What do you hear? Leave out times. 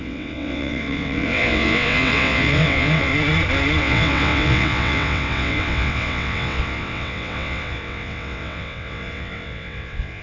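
Kawasaki KDX200 two-stroke single-cylinder dirt bike engine riding a trail, revs rising and falling repeatedly as the throttle is worked.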